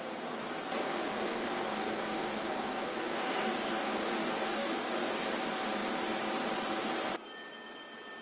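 Paper machine rollers running: a loud, steady mechanical rush with a constant hum, stepping up in level about half a second in. Near the end it cuts off abruptly, giving way to a quieter machine hum with several thin high steady tones.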